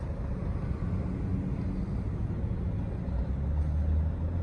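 A car's engine and road noise heard from inside the cabin while driving: a steady low drone that grows a little louder about three and a half seconds in.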